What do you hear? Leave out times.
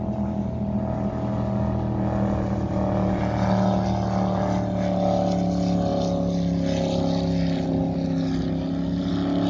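Offshore powerboat engines.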